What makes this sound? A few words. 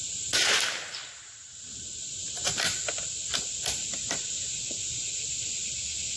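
rifle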